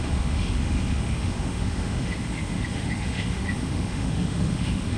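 Outdoor pond-side ambience: a steady low rumble, with small birds chirping faintly over it, including a quick run of even chirps about two seconds in.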